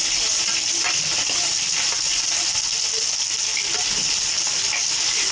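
Fish fillets sizzling as they pan-fry in butter and cooking oil in a non-stick frying pan: a steady hiss, with a few light clicks as a fork turns the pieces against the pan.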